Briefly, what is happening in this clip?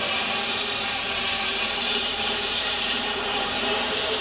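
Oxy-fuel cutting torch cutting a hole through a steel pipe wall.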